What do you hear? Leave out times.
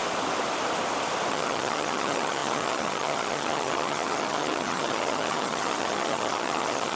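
Shallow rocky river rushing over and between boulders in white-water rapids.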